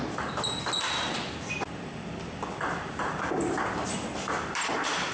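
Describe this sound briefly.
Table tennis rally: the ball clicking back and forth off the Butterfly Super ZLC carbon blades and the table in quick succession.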